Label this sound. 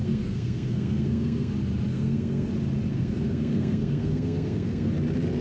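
truck engine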